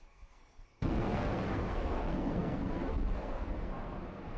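A faint jet whine falling slightly in pitch, then about a second in a sudden loud roar of an F/A-18 fighter's jet engines at full power as it is catapulted off the carrier deck, easing off slowly as the jet climbs away.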